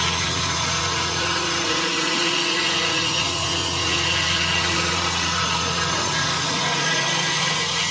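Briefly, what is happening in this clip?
5-axis CNC router running as its spindle carves a foam column: a steady machine hum with a thin high whine over it.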